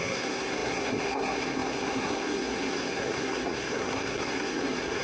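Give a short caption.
Steady electrical hum of a Saab 340 cockpit with aircraft power on.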